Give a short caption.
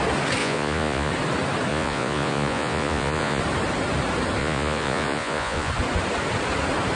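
Steady rush of a river flowing through a rocky gorge, a constant even wash of water noise.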